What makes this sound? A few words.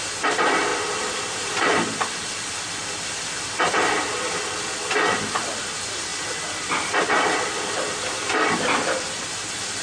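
steam locomotive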